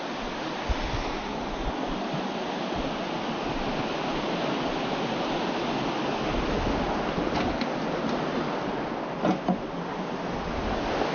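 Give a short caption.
Creek water running steadily over shale ledges and small cascades.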